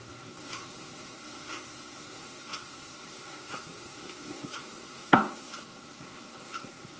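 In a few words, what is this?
clock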